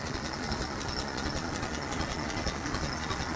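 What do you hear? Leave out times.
Exhaust of a 1955 Fargo truck's engine running through its stock mufflers.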